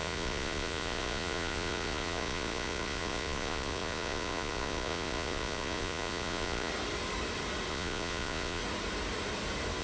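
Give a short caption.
Handheld hair dryer running steadily on a rough dry of short hair: an even rush of air with a faint steady motor whine.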